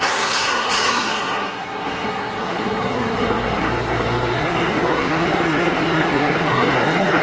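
Diesel railcar departing a station. A sudden loud burst about a second and a half long comes first, then the underfloor diesel engine revs up and runs steadily under load as the car pulls away.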